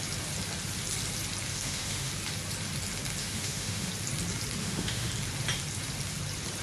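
Raw banana pieces and tadka (tempering spices in oil) frying in a pan, a steady sizzle with a few faint ticks.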